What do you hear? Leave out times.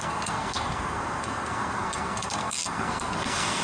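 Hand screwdriver with a Torx T20 bit driving screws back into a car's under-dash trim pad. Scattered clicks and a short rattle of handling come first.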